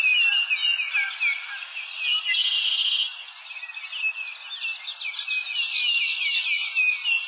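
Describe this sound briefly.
A chorus of birds chirping and singing, many quick high chirps overlapping without pause, over a faint steady hiss.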